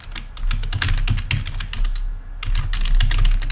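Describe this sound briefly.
Typing on a computer keyboard.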